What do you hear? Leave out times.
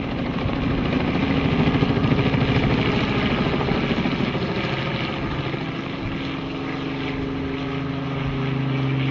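Robinson R44 Raven II helicopter lifting off and flying away: the steady hum of its six-cylinder piston engine with the chop of the rotor blades.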